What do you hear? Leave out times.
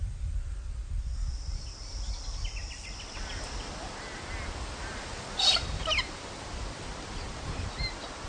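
Birds calling over a steady low rumble: a few faint calls.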